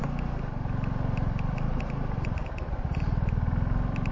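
Suzuki V-Strom motorcycle engine running steadily with the bike under way, a low even throb with a light ticking over it about four or five times a second.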